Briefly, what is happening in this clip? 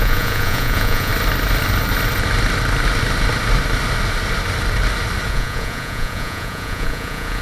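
Yamaha XT350's single-cylinder four-stroke engine running steadily as the motorcycle cruises along a road.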